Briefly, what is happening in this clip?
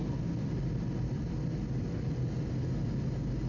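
Steady cabin noise of an Airbus A321-200 in flight on descent: an even low drone of engines and airflow, with a faint steady hum above it.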